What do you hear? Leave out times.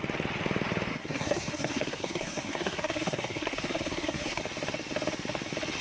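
Large table-mounted circular saw blade ripping lengthwise through a long timber beam, cutting steadily with a fast, even rattle.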